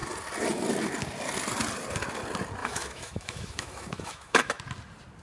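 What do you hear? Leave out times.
Skateboard wheels rolling on a hard court, with several sharp clacks of the board striking the ground at scattered moments.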